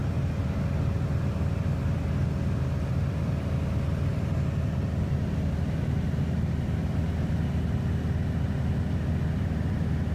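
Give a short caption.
Single-engine light aircraft's engine and propeller droning steadily in flight, heard inside the cockpit.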